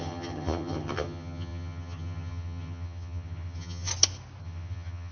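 A few small clicks, then a sharp metallic clink about four seconds in, from metal hardware being handled, over a low steady hum.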